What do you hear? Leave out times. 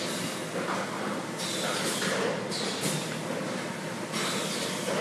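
Cookie depositor with rotary nozzles running.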